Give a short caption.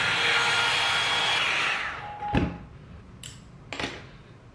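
Tymo hot-air blow-dry brush running steadily, its fan and motor blowing with a few steady whining tones in the noise.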